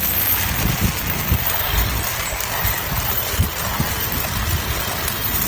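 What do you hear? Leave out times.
Steel chain dragging over asphalt behind a dog's weight-pull harness, rattling and scraping continuously as the dog pulls it along as a resistance load.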